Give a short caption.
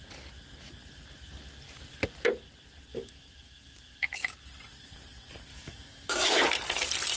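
Small river clams being stir-fried in a large metal wok.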